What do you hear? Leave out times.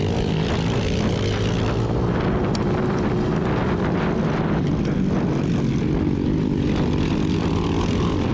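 Yamaha TTR110 pit bike's small four-stroke single-cylinder engine running hard under racing throttle, its pitch rising and falling as revs change, with other pit bike engines close by.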